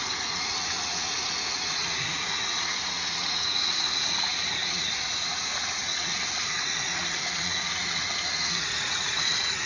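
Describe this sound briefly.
Electric motor and gears of an RC scale crawler truck whining under throttle as it churns through deep mud.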